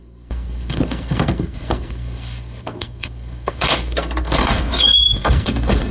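A house door being unlocked and opened: a deadbolt and then a storm-door latch clicking and clattering, with the louder knocks about three and a half to five and a half seconds in and a short high squeak about four and a half seconds in.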